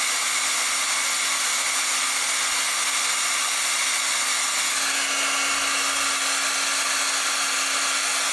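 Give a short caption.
Handheld electric hair dryer running continuously, a steady rush of blown air over a constant motor hum.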